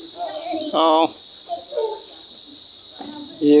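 A steady, high-pitched insect trill, typical of crickets, under a man's brief speech.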